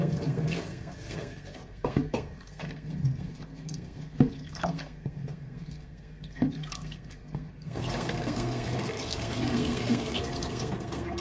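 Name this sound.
water tap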